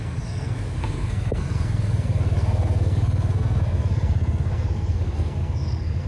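A motor vehicle engine running with a low, fast-pulsing rumble that swells about one and a half seconds in and eases off toward the end. A single short, sharp click sounds about a second in.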